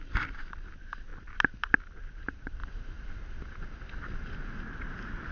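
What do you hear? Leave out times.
Riding a ski slope: snow hissing and scraping under the camera-wearer's board or skis, with wind rumbling on the microphone and scattered sharp clicks and knocks.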